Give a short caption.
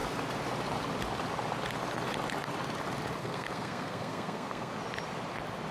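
Steady rain hissing.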